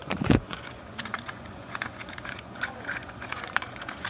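Fingers handling and picking open a small plastic bag of Connect 4 game discs, making a run of small crinkles and sharp clicks. There is a dull thump about half a second in.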